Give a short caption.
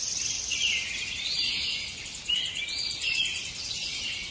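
Small birds chirping and twittering continuously, all high-pitched.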